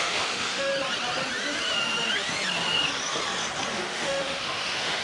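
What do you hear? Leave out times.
Electric 1/8-scale RC buggies running on a dirt track. Motor whines rise and fall over a steady noise.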